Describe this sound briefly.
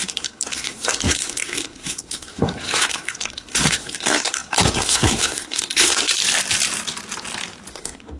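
Plastic poly mailer bag crinkling and tearing as it is ripped open by hand: an irregular run of rustles and crackles.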